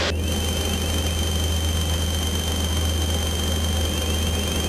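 Light aircraft engine droning steadily in flight, a constant low hum as heard through the cockpit headset intercom, with a thin steady high whine above it.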